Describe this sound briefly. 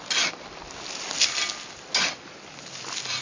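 Small shovel scraping into loose forest soil and tossing it onto a heap of dry pine needles, heaping earth over a pit oven.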